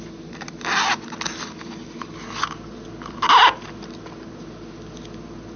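Small plastic cosmetic containers being handled by hand: a short scrape about a second in and a louder scrape about three and a half seconds in, with a faint click between.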